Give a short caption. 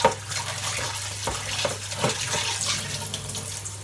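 A spatula stirring and scraping minced pork frying in a non-stick pan, in scattered light clicks over a low hum.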